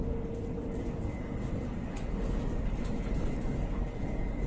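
Inside a MAN Lion's City hybrid city bus driving over a rough road: steady low running noise with a thin steady whine, and scattered short rattles and knocks from the bus's body and fittings.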